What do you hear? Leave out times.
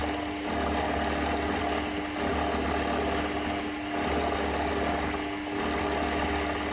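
Workshop machine tool running with a steady motor hum and a low throb, machining metal.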